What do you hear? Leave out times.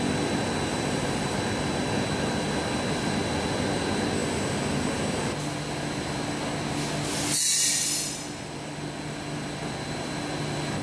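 Drum coffee roaster running, a steady mechanical whir of its motor and fan.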